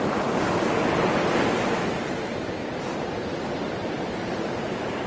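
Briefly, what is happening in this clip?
Ocean surf breaking and washing up a sandy beach.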